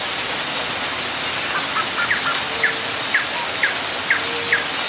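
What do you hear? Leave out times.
Steady rush of river water tumbling over a low weir.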